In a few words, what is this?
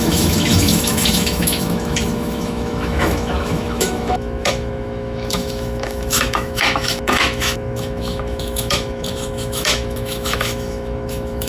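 knife chopping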